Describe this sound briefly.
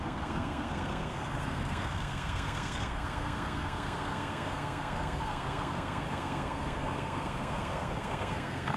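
Crawler bulldozer's diesel engine running steadily under load as the blade pushes soil.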